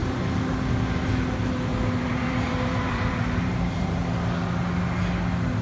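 Combine harvester running out of sight: a steady engine drone with a constant hiss.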